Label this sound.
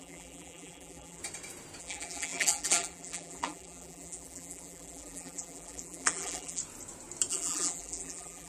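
frying pan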